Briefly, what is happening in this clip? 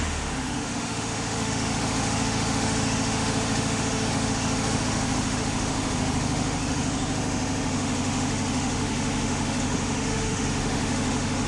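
Air-cooled flat-four engine of a 1960s VW Beetle idling steadily.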